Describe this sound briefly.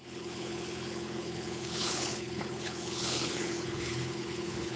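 A hand scraper pushes snow across a car's glass and paintwork in irregular scraping strokes. Under them runs a steady motor hum.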